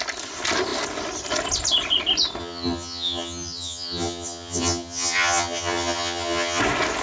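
Blue plastic tarp rustling and crinkling in loud strokes as it is dragged by its corners to fold over and turn a pile of damp bokashi compost mix. Birds chirp in quick falling notes in the background.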